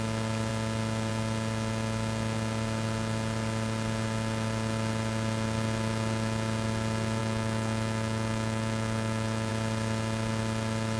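Steady electrical hum: a low buzz with a long string of evenly spaced overtones over faint hiss, unchanging throughout.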